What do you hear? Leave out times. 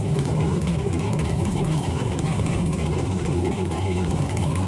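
Fox-body Mustang drag car's engine idling steadily while the car is eased forward into position at the starting line.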